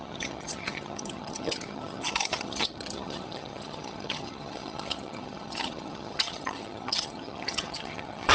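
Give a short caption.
Two people biting and chewing dahi fuchka.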